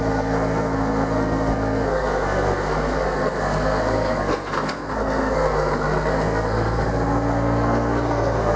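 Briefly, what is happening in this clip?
1974 Hymac 570 excavator's diesel engine running steadily while the machine digs, its note stepping up and down as the hydraulics take and release load.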